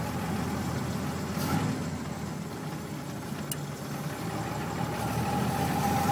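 Willys-Knight sleeve-valve engine running as the car pulls away from a standstill, getting louder over the last few seconds as it picks up speed.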